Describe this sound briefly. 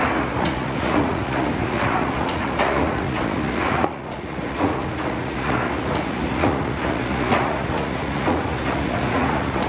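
PS Waverley's 1946 Rankin & Blackmore three-cylinder triple-expansion steam engine running, its cranks and rods turning with a steady, rhythmic mechanical beat of repeated knocks.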